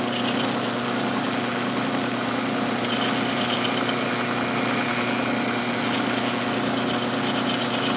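Milling machine running with a steady hum, its end mill at a steel arbor held in the vise, milling hex flats on it.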